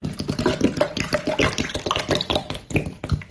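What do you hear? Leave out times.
A soap-soaked sponge being pressed and squeezed in a sink, giving dense wet crackling and squelching.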